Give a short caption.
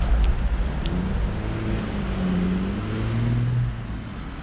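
Road traffic with a passing car's engine note rising and falling, over a low rumble of wind on the microphone.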